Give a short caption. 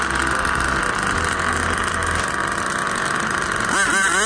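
An engine running steadily.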